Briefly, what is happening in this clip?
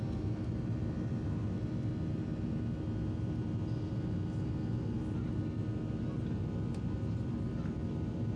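Jet engine and airflow noise of a Boeing 737-900ER, heard from inside the cabin: a steady, unchanging drone with several held tones above it.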